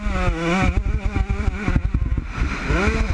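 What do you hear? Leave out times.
Motocross bike engine at racing speed, revs climbing and falling again and again as the rider accelerates out of corners and shifts through the gears. A heavy low rumble of wind buffets the helmet-mounted camera's microphone throughout.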